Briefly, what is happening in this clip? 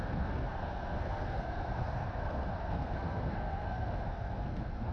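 Passenger train running at speed, heard at a carriage window: a steady loud rumble of wheels on the rails with rushing air.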